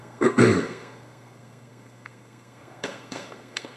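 A man clears his throat once, briefly, about half a second in. A few faint clicks follow near the end.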